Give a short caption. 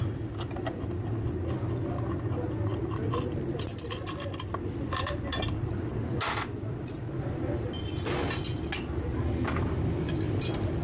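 Ratchet wrench clicking as bolts are turned on a diesel engine.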